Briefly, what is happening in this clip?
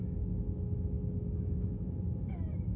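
Steady airliner cabin noise: a low rumble of engines and airflow with a steady hum.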